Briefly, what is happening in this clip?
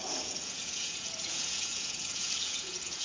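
Rain stick being slowly tipped back and forth, its filling pouring through in a rushing, rain-like hiss.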